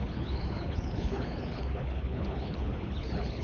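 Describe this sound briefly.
Small birds chirping over a steady low rumble.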